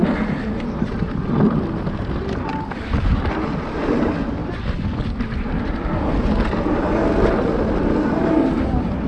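Mountain bike riding down a dirt trail: wind buffeting the microphone and tyres rolling over dirt and rocks, with many small knocks and rattles from the bike over the bumps.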